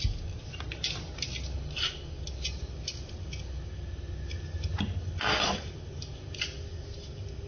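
Black plastic parts of a Nikon D810 camera battery grip handled and fitted together by hand: a scatter of small plastic clicks and taps, with one much louder, sharper click about five and a half seconds in, over a faint steady low hum.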